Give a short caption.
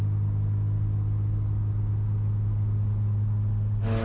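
BMW E46 M3 S54 straight-six engine pulling steadily, its pitch creeping slowly upward.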